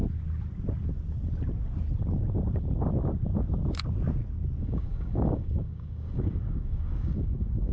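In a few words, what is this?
wind and water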